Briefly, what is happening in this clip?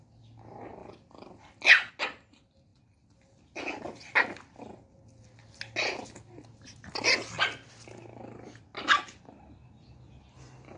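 A one-month-old shih tzu puppy and an adult shih tzu play-fighting: small growls broken by about a dozen short, sharp yaps and barks spread through the stretch.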